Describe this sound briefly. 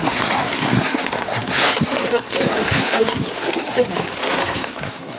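Footsteps crunching and swishing through tall dry grass and brush, with the stalks rustling against legs.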